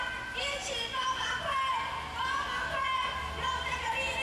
Ketagalan Boulevard, Occasions on Election-related Activities, Rode NT4+Zoom H4n
台北市 (Taipei City), 中華民國, 10 December 2011, 10:37